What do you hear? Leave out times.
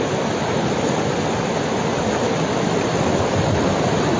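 Fast spring-fed mountain stream rushing and splashing over rocks, a steady, unbroken noise of running water.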